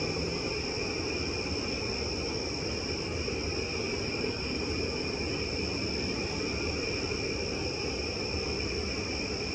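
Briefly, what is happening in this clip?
A steady chorus of night insects gives a continuous high, even drone with no breaks, over a low steady background hum.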